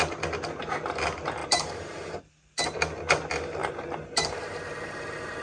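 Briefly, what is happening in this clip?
Cricut vinyl cutter cutting vinyl on its mat.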